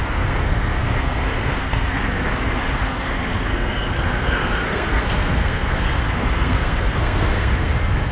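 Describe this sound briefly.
Continuous wind noise buffeting the microphone: a steady, choppy low rumble with a hiss above it.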